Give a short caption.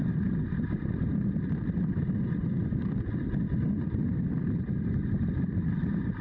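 Adventure motorcycle engine running steadily at road speed, mixed with wind noise on the bike-mounted microphone.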